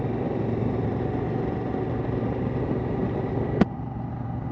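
Motorcycle engine running at a steady speed while riding, heard from on the bike with wind and road noise. A single sharp click about three and a half seconds in, after which the sound is a little quieter.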